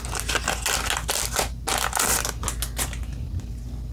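Foil wrapper of a Pokémon card booster pack crinkling and crackling as it is torn open and the cards are slid out, dying away to a few faint ticks after about three seconds.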